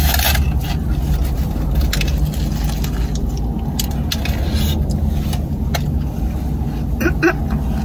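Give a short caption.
Close-up chewing and crunching of a Cheesy Double Decker Taco, a soft tortilla wrapped around a hard taco shell, with many short crackles and clicks of mouth and wrapper.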